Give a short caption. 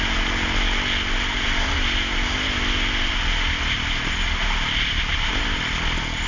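KTM 525 EXC's single-cylinder four-stroke engine running under way, its pitch rising and falling with the throttle.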